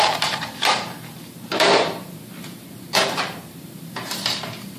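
Thin plastic armor pieces being handled and set down on a table: a series of knocks, clacks and rustles, the loudest about two seconds in.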